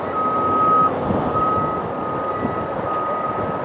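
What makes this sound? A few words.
backup alarm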